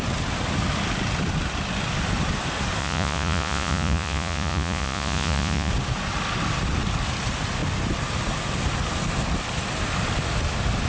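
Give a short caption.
Strong wind buffeting the microphone, a steady low rumble over the rush of breaking surf.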